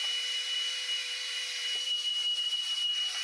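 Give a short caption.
HV3500 HVLP turbine paint sprayer running, a steady whine over air hiss, spraying Plasti Dip liquid wrap.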